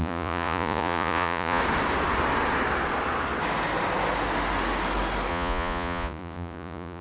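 Street traffic: a car passing on the road, with tyre and engine noise that swells and then holds steady before dropping away near the end.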